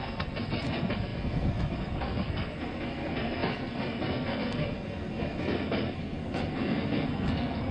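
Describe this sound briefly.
Indian Railways passenger train running, its wheels clacking over the rail joints.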